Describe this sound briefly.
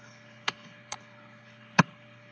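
Computer mouse clicking: about a dozen sharp clicks, some in quick pairs like double-clicks.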